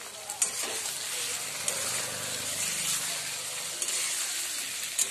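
Chicken pieces and onions sizzling in hot oil in a steel kadai, stirred with a metal spatula that clicks and scrapes against the pan a few times.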